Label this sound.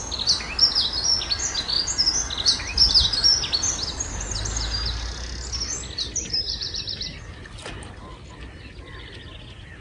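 songbird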